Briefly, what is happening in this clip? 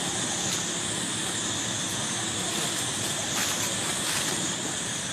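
Steady outdoor background noise.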